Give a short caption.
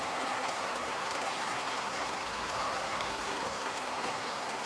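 Model trains running on the layout: a steady running noise of small wheels on rail, with faint fine clicks throughout.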